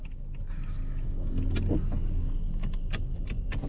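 Ford car engine running with a steady low hum, heard from inside the cabin. Short clicks and small rattles come from about a second in, from things being handled around the driver's seat and centre console.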